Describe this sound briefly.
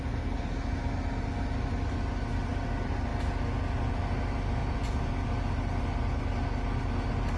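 Train at a station running steadily.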